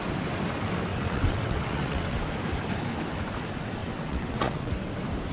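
Small mountain river rushing over little cascades: a steady hiss of running water, with one brief click about three-quarters of the way through.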